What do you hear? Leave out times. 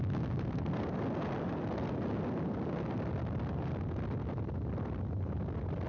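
Loud, steady wind buffeting the phone's microphone on a two-wheeler riding at speed, a dense low rumble that covers any engine or tyre sound.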